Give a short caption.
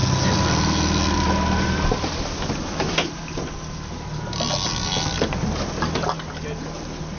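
Fishing reel being cranked in with a fish on, its mechanism clicking and ratcheting, over the steady low hum of the boat's outboard motors.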